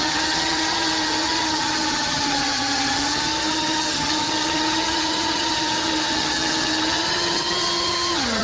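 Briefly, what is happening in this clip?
FPV quadcopter's brushless motors and propellers whining loudly in flight, heard from the camera on the drone itself. The pitch rises and falls with the throttle, dropping sharply and recovering a few times.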